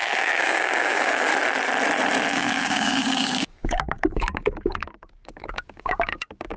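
Water from a tap pouring into a bucket, heard from inside the bucket as a steady rush. About three and a half seconds in this cuts off and is followed by a run of sharp clacks and splashes as ice cubes are dropped into the water.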